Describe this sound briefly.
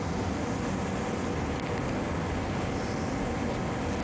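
SEPTA Market-Frankford Line elevated train running at speed, heard from inside the car: a loud, steady rumble with a faint steady whine and occasional sharp clicks.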